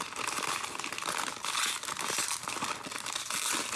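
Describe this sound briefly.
Foil wrapper of a baseball card pack crinkling and tearing as it is peeled open and crumpled by hand, a dense run of quick crackles.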